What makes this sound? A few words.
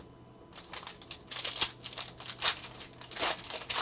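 foil wrapper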